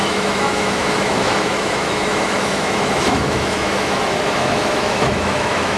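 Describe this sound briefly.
Injection moulding machine running through a spoon-mould test shot: a steady hydraulic hum with a constant faint high whine.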